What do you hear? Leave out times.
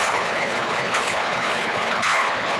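Metal tongs clinking against a perforated stainless-steel tray and plate as fried duck pieces are moved.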